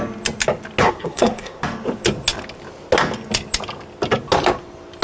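Ratchet of a torque wrench clicking in short, irregular runs as the 10 mm water pump bolts are snugged down, with small metallic clinks of the socket on the bolts.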